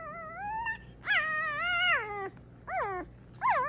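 Newborn puppies crying: four high squealing cries that rise and fall in pitch, the third one short.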